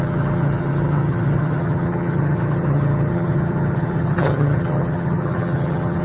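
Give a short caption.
Bobcat 843 skid steer's four-cylinder diesel engine running steadily at an even speed.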